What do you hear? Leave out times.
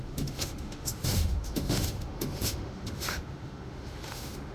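Long-handled razor scraper blade pushed across window glass to peel off vinyl sheet lettering.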